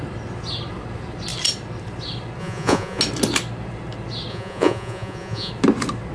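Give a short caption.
Steel hand tools clinking.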